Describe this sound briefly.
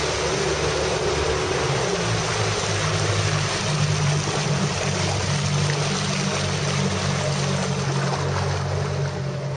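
Small motorboat's engine running at speed, with the rush of water and spray along the hull.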